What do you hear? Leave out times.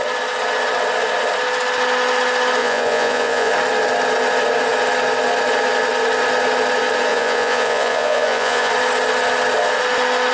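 Paulimot PM2500 benchtop metal lathe running, turning down the shaft of a mounting bolt: a steady motor and gear whine made of several held tones.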